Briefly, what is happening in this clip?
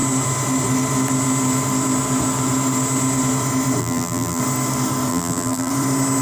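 UP Mini 2 3D printer running while laying down the raft for a print: a steady mechanical hum with several steady whining tones.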